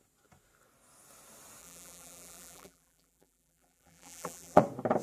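A drag on a dual nano-coil rebuildable atomizer fired from a mechanical mod, with 0.47-ohm, 28-gauge Kanthal coils: air rushes through and the coils sizzle for about two seconds. Near the end comes a louder, rough and pulsing voiced sound as the vapour is blown out.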